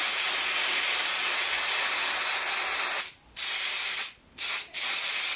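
Motul MC Care A2 air filter oil sprayed from an aerosol can onto a foam motorcycle air filter to impregnate it: one long spray of nearly four seconds, then three shorter bursts.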